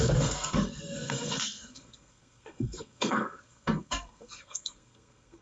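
Handling noise close to the microphone: a flurry of knocks and rustling for about the first two seconds, then a few scattered light clicks.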